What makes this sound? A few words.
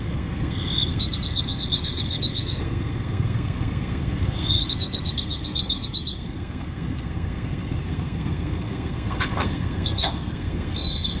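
diesel locomotive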